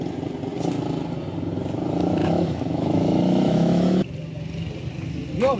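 A motor vehicle engine running, rising slowly in pitch and getting louder, then cutting off suddenly about three and a half seconds in.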